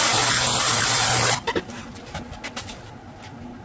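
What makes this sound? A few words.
welder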